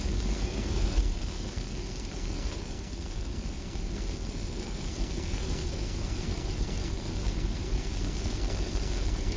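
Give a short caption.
Heavy rain shower hitting a car's windshield and roof, heard from inside the cabin over the steady low rumble of the car on the highway.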